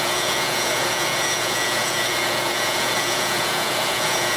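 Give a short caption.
Small electric disc sander running steadily, a constant motor hum and whine over a hiss, as small plastic curling-shoe slider pieces are held against the sanding disc to shape them.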